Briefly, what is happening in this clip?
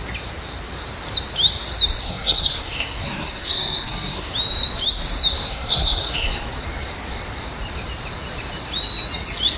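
Rainforest birdsong.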